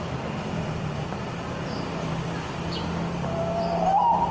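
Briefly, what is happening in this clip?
Zebra dove (Bangkok-type perkutut) cooing.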